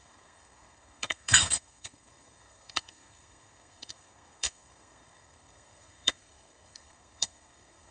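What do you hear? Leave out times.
Scattered small metal clicks and ticks of an Allen key working the grip-panel screws out of a paintball marker's frame.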